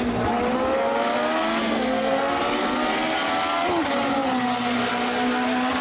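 Formula racing car engine accelerating hard, its pitch climbing through the gears with quick upshifts about one and a half and three and a half seconds in.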